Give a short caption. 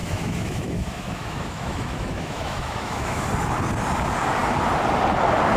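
Car traffic passing through an intersection, mostly tyre noise on concrete pavement.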